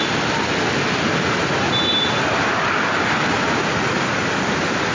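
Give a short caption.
Steady rush of churning floodwater pouring through a river barrage.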